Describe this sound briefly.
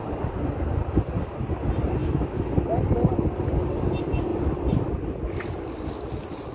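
Wind rumbling on the microphone outdoors, with faint voices in the background.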